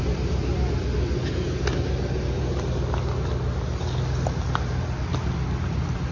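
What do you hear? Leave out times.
Vehicle engine idling steadily, a low even rumble, left running through a long cooling-system test with just water in it and no thermostat.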